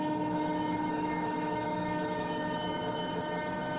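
CNC router spindle milling a pocket in a thick aluminium plate with an 8 mm single-flute end mill: a steady, loud whine of several pitches over the rushing noise of the cut.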